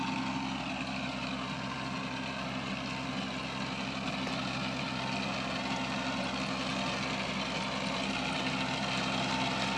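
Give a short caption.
Kubota NeoStar 21 hp compact tractor's three-cylinder diesel engine running steadily while it drives a rotavator tilling soil between cane rows.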